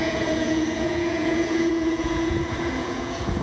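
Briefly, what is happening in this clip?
South Western Railway electric multiple unit running along the platform and away, with wheel-on-rail noise and motor tones.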